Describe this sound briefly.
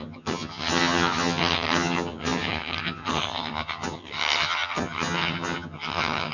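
Aerial firework shells bursting: a rapid, irregular string of sharp bangs and crackles.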